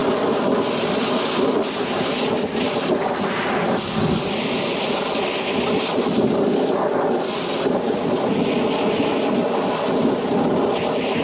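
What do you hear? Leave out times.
Pressure washer running steadily, its high-pressure spray hissing against the tractor's wheels and sheet metal. The hiss rises and falls as the wand moves.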